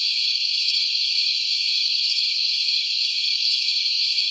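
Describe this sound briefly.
Steady, high-pitched chorus of insects, an unbroken chirring that neither rises nor falls, with no low sounds under it.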